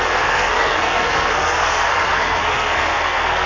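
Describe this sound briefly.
A heavy diesel engine running steadily, with no revving.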